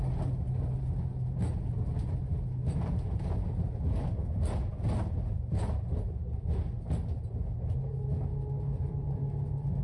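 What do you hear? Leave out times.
Twin Honda 250 hp outboard engines running under way, heard inside the boat's wheelhouse as a steady low drone.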